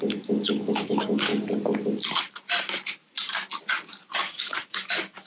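Naengmyeon noodles slurped into the mouth, over a low hum for about the first two seconds, then close-up wet chewing and lip-smacking in short, irregular clicks.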